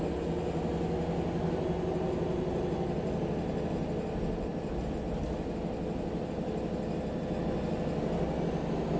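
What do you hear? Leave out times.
Jelcz M121MB city bus heard from inside the cabin while driving: its rear-mounted Mercedes-Benz diesel engine runs under load, its note rising and falling several times as the bus accelerates and eases off, over a steady rumble of road and body noise.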